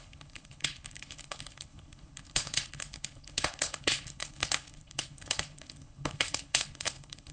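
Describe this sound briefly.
Fire crackling: many sharp, irregular pops and snaps, some in quick clusters, over a low steady rumble.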